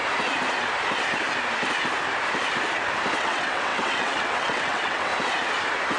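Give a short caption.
SNCF Téoz passenger train hauled by an electric locomotive, passing at speed: a loud, steady rush of wheels on the rails.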